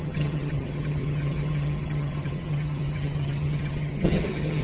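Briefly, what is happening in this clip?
Kulong-kulong motorcycle-sidecar engine running under load as it tows the car, heard from inside the towed car's cabin over road noise.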